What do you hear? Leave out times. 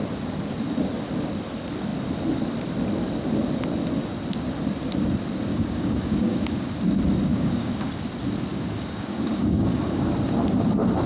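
Thunderstorm.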